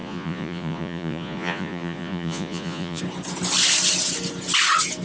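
Steady machine hum of the food trailer's running equipment, with an even pitched tone. About four and five seconds in, two short, loud hissing noises cut across it.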